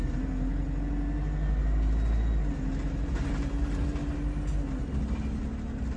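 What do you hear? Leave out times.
Single-deck bus engine and drivetrain heard from inside the passenger saloon while under way: a steady low rumble with a hum that shifts in pitch a few times.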